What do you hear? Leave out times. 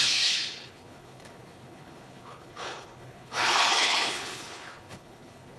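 A man's heavy, forceful mouth breathing while straining through a near-maximal barbell curl set.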